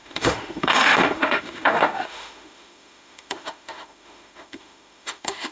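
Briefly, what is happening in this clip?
Steel spanner clinking against the nut and coil spring of a sprung leather bicycle saddle as the nut inside the spring is turned loose.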